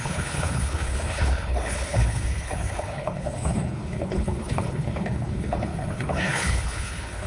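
Mirage volcano eruption show: a heavy, continuous low rumble with hissing surges as the gas flames shoot up, the strongest about six seconds in.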